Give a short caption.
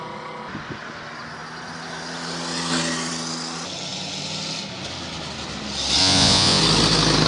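Old motorcycles and a vintage truck driving past one after another, their engines swelling as each goes by.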